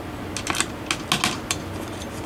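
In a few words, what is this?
screwdriver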